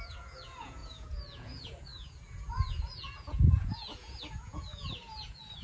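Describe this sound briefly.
Chickens calling: a steady run of short, quickly falling high peeps.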